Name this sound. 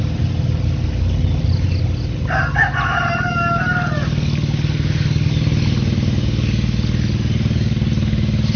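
rooster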